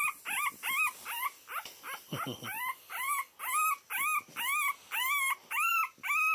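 Two-week-old English Bulldog puppy crying: a steady string of short, high, squeaky cries, about three a second, each rising and then falling in pitch.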